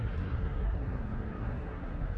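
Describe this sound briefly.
Street traffic: cars driving past with steady road noise.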